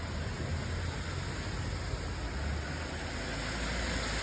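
Cars driving slowly through deep floodwater: engine noise and water churning and splashing around the wheels, a steady wash of sound over a low rumble.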